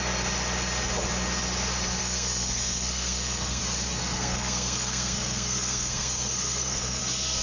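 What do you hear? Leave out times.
A machine running steadily: a low, even hum with a hiss above it.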